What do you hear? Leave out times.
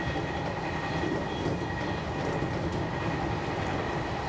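JR Kyushu 813 series electric train running steadily along the track, heard from behind the driver's cab: continuous running noise of wheels on rail, with a faint steady high whine.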